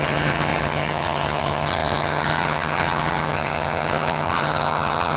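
Badminton play in a large, echoing sports hall: a few sharp racket hits on the shuttlecock, with players' footfalls on the court, over a steady background of voices.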